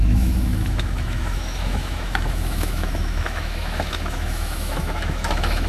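Pickup truck engine running at low speed while it tows a dead tractor on a chain, a little louder in the first second, with scattered small crackles over the steady low hum.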